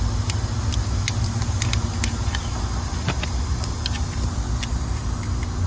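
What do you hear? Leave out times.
A steady low hum that swells and fades, with scattered small clicks and scrapes as a screwdriver tip probes the charred terminals of a Copeland scroll compressor.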